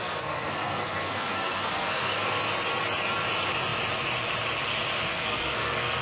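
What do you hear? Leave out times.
Heavy crawler bulldozer's diesel engine running steadily under load, a continuous drone that grows gradually louder as the machines come closer.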